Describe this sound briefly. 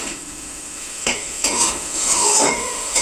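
Metal spatula scraping and knocking against a stainless-steel karai as chopped grass pea (khesari) greens are stirred, the pan ringing briefly after the knocks, over a steady sizzle.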